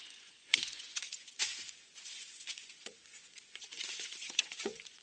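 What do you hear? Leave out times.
Hatchet chopping a dry wooden branch held against a log.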